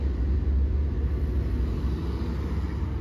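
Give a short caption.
Diesel engine of a Sany SY240C crawler excavator running steadily under load as it climbs its tracks onto a low-bed trailer.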